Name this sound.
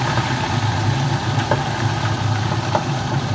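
motor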